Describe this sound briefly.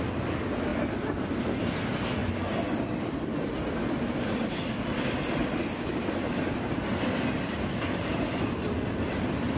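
Double-stack intermodal freight train's loaded well cars rolling past close by: a steady, loud rolling noise of steel wheels on the rails with scattered wheel clicks.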